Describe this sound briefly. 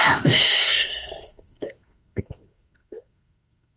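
A person breathing out hard in loud, breathy puffs.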